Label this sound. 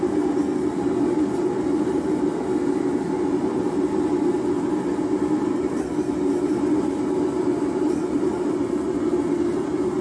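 machinery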